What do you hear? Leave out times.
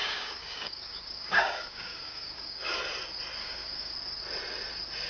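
Crickets chirring in a steady, high, continuous trill.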